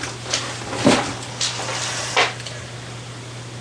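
A few sharp knocks and light handling sounds, the loudest about a second in and another near two and a half seconds, over a steady low hum.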